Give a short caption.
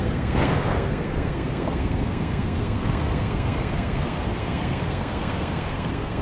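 Heavy rain falling steadily as a dense hiss.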